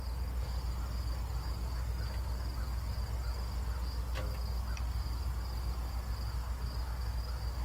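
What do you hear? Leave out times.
Insects chirping steadily in a continuous high pulsing chorus.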